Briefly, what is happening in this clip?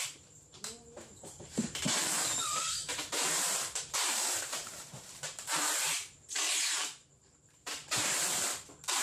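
Plastic packing material being handled for packing durian pancakes.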